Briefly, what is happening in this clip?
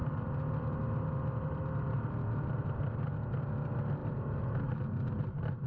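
Offshore race boat's engines running hard at high speed, heard from inside the enclosed cockpit as a loud, steady drone.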